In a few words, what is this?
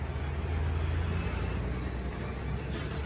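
traffic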